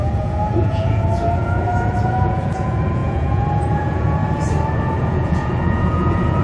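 Tatra KT4D articulated tram under way, heard from inside the passenger compartment: a steady low running rumble with a whine from the drive that rises slowly in pitch.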